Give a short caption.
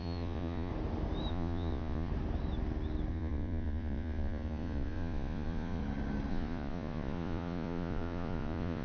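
Surf washing on the beach, with wind buffeting the microphone.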